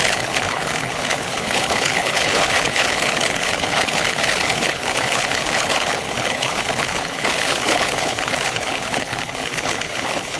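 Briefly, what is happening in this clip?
Bicycle descending a gravel road: the tyres crunch over loose stones and the bike rattles with a steady, dense chatter of small clicks.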